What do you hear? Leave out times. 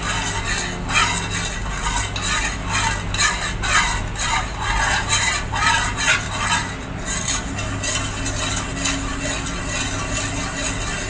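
A spoon stirring jelly mix in a steel pot, with rapid, repeated clinks and scrapes against the pot, over a steady low hum.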